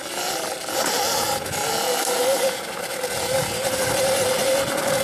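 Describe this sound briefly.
Electric enduro bike's motor whining steadily as it rides, its pitch wavering slightly with speed, over rough trail and tyre noise.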